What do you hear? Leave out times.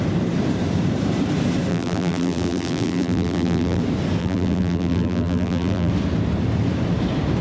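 Slow, heavy freight train passing close by inside a rail tunnel: a loud, steady rolling noise from the train that does not let up.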